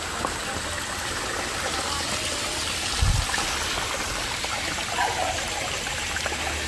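Water flowing in a stream: a steady rushing wash with no let-up.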